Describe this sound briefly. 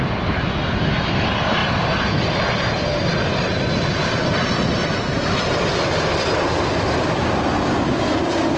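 Jet airliner engines.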